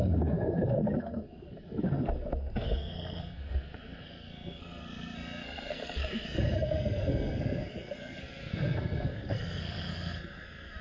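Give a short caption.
Scuba diver breathing through a regulator underwater.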